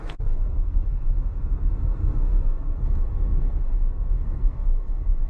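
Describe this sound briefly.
Car driving slowly over a gravel dirt road, heard from inside the cabin: a steady low rumble of engine and tyres.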